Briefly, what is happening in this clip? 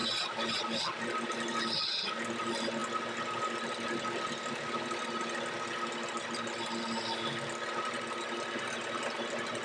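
Wood lathe spinning a gamari-wood baluster blank, its motor giving a steady hum.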